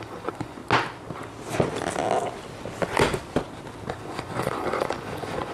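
Cardboard-and-plastic packaging of a boxed dress being handled and opened: soft rustling with two sharp snaps, about a second in and about three seconds in.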